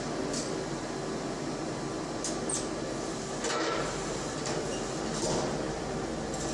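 Forklift engine running steadily, with a few metal clanks and knocks; the loudest is a rattling clank about three and a half seconds in, followed by a sharp bang about a second and a half later.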